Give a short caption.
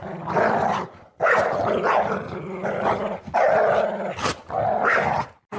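African wild dogs vocalizing.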